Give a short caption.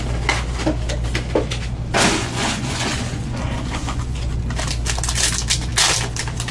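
Plastic wrapping and card-pack wrappers of a 2019 Topps Tribute baseball box being torn open and crinkled, in a run of sharp rustles.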